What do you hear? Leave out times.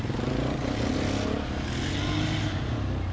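Honda Foreman ATV's single-cylinder engine running under way, its note rising and falling again and again with the throttle.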